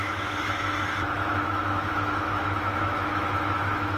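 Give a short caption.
Metal lathe running with a steady hum and whine.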